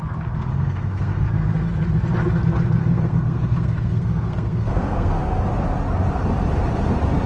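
Vehicle engine running as it tows a pop-up camper away over a gravel driveway. About four and a half seconds in it changes abruptly to steady road and engine noise heard from inside a moving vehicle.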